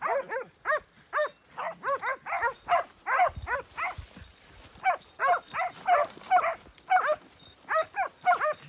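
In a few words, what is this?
dog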